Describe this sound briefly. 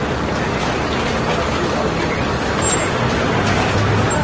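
Busy street ambience: the chatter of a dense crowd over a steady rumble of traffic.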